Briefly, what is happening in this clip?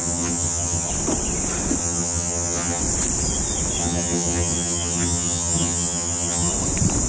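A steady, high-pitched insect drone from the trees, unbroken throughout, over a low outdoor rumble, with a few faint footsteps on the stone path.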